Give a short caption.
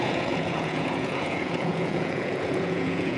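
Tri-ang TC Dock Shunter model locomotive running with its wagons: a steady electric-motor hum under the rolling rumble of wheels on the track.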